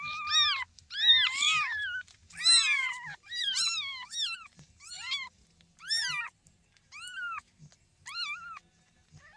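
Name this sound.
kitten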